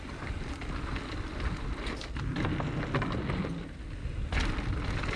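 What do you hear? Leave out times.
Mountain bike ridden fast over dirt jumps and a wooded dirt trail: steady wind noise on the bike-mounted camera's microphone and tyres rolling over dirt, with frequent sharp clattering knocks from the bike over bumps and landings.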